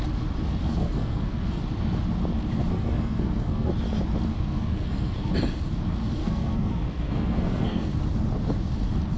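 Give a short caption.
Steady wind rumble buffeting a GoPro's microphone at riding speed, with a few faint clicks.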